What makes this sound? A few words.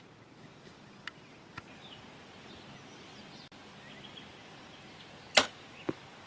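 bow shot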